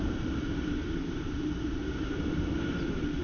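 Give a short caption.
Thunderstorm noise: a steady low rumble under an even hiss.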